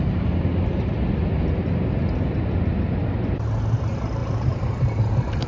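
Steady, loud rushing noise with a deep rumble, with no clear single event in it. It changes abruptly about three seconds in.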